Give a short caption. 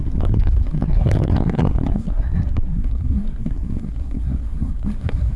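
Bicycle ridden along a rough woodland dirt trail: constant wind buffeting the microphone.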